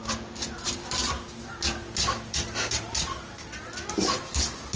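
Irregular sharp clicks and taps of a West Highland White Terrier's claws on a hard floor as it paws at a beetle, coming faster and louder in the second half.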